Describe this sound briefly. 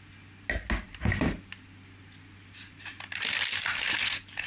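A spatula scraping and smoothing cake batter in a parchment-lined baking tin, with irregular scrapes, rustles of the baking paper and scattered light clicks.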